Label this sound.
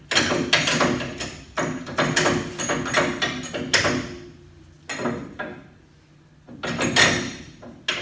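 hand tools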